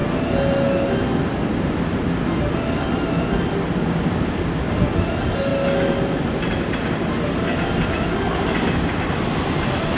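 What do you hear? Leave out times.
Hanshin 8000-series electric train passing through a station at speed without stopping. A low steady rumble is heard as it approaches.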